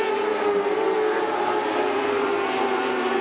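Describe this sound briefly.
Dwarf race car engines running at racing speed, a steady engine note that wavers slightly up and down in pitch as the cars circle the track.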